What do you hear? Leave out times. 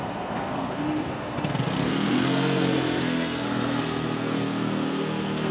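Street traffic noise.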